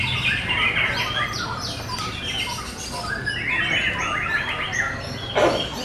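White-rumped shamas singing in competition: a dense, continuous run of quick, varied whistled and chattering phrases from several caged birds, with one louder sharp note near the end.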